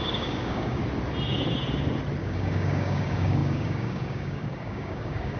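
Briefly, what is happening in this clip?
Steady road traffic passing on a busy city road.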